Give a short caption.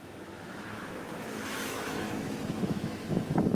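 Car driving along a road.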